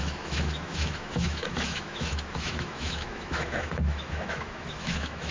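Gloved hands squeezing and kneading sliced red onion with salt in a bowl: irregular crunching and rubbing of the onion, repeating every few tenths of a second, with the loudest squeeze a little past three and a half seconds in.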